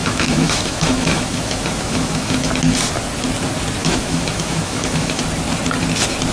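Shands Very Peri 0.5 mm gel pen writing on a paper pen test sheet: faint, irregular small taps and light scratches as the letters are formed.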